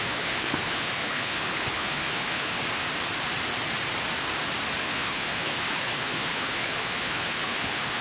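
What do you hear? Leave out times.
Steady, even rushing noise.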